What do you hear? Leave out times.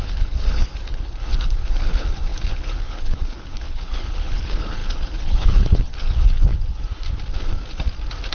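A bicycle ridden over a rough, cracked tarmac path.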